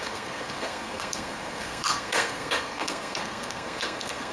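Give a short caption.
Irregular light clicks and taps, about a dozen, as small screws and the plastic laptop screen assembly are handled on a workbench.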